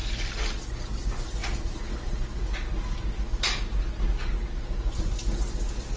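Water poured from a glass measuring cup into a roasting pan, splashing around the turkey in the pan, over a steady low hum. A few light knocks come through, the sharpest about three and a half seconds in.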